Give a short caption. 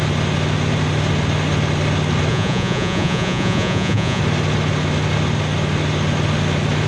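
Rotax 912 four-cylinder engine and propeller of a Remos GX light aircraft droning steadily in flight, heard inside the cabin.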